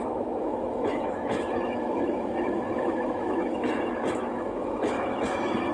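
Mark 4 coaches of an LNER InterCity 225 train running past a platform: a steady rumble of wheels on rail, broken by sharp clicketty-clack wheel clicks that mostly come in pairs.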